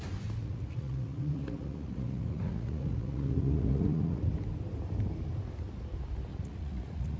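A low rumble that grows louder around the middle and eases off again.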